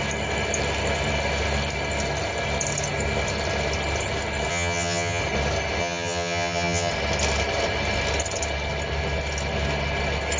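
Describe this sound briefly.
Mini milling machine running.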